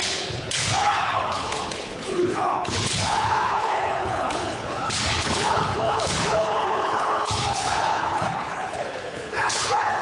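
Kendo fighters' kiai: long drawn-out shouts that rise and fall, overlapping through the bout, broken by sharp cracks of bamboo shinai strikes and the thud of stamping feet on the hall floor.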